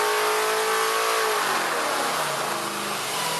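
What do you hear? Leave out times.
565ci big-block Chevrolet V8 race engine running on an engine dyno. It revs up sharply and comes back down.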